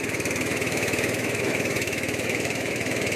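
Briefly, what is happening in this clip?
Engine of a rice harvesting machine running steadily.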